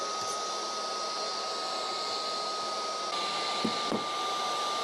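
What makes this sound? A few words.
heat gun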